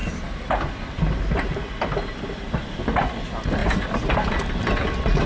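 Vintage electric tram running on track: a low rumble with irregular clanks and knocks.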